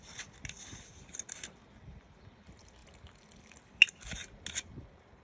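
Water boiling in a stainless steel pot, bubbling with small scattered pops, while liquor is poured in from a glass bottle. A single sharp clink about three and a half seconds in.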